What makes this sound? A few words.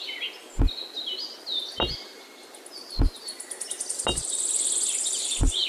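miniature bricks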